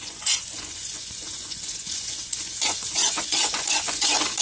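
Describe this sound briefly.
Chunks of onion sizzling in shallow oil in a kadhai, with a steady hiss, while they are stirred.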